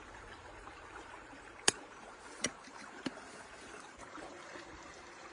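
Low, steady flowing-water noise of a creek, broken by three sharp metallic clicks about two, two and three-quarter, and three seconds in, the first much the loudest, as small metal objects are handled.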